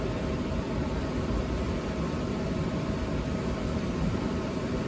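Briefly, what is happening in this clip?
Steady room noise: an even hiss with a low hum, no distinct events.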